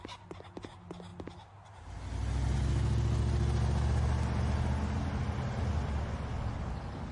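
Quick running footsteps, then a car engine comes in loudly about two seconds in as the car pulls away, a steady low drone that slowly fades.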